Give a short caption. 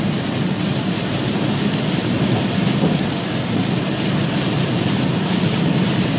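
Heavy rain on a moving car, heard from inside the cabin, mixed with the steady noise of tyres on a wet road.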